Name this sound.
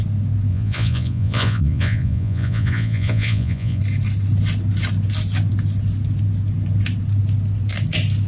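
banana leaf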